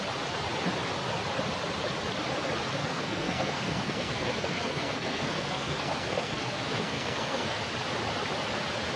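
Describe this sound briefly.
Waterfall cascading down a steep rock face, heard up close: a loud, steady rush of falling water.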